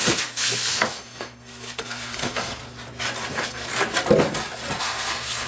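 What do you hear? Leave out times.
Packaging being handled: plastic wrap and foam rustling and rubbing, with scattered light knocks and clicks, coming and going in uneven bursts.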